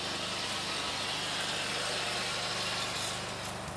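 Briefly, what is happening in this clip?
Small single-cylinder engine of a Craftsman riding mower converted into a go-kart, running steadily while the kart drives under its own power.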